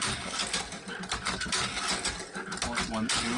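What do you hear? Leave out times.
Hand-cranked drum cherry pitter being turned.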